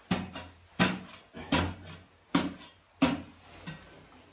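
Grafter spade jabbed repeatedly into clay, shaving the trench floor down a bit at a time: six sharp thuds, about one every two-thirds of a second.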